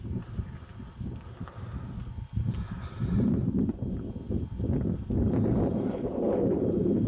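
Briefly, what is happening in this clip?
Low rumbling wind noise buffeting the microphone in the open air.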